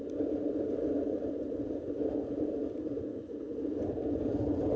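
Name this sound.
wind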